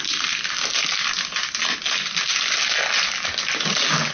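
Plastic lollipop wrapper crinkling and crackling in the hands as it is unwrapped.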